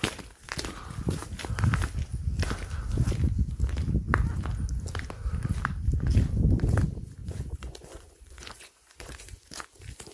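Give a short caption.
Footsteps crunching on a frosty gravel and stony hiking path, an irregular stream of steps.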